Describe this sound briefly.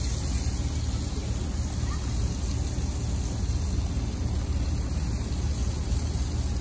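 Squeeze butter sizzling on a hot Lodge cast iron griddle over a propane grill.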